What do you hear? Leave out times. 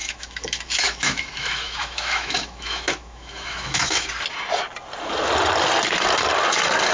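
Small clicks and taps of toy ambulances being handled and their doors worked, over a faint low hum.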